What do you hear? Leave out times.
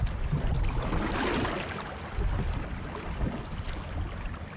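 Kayak paddle strokes dipping and splashing in moving river water, a few separate swishes over the span, over a steady low rumble of wind on the microphone.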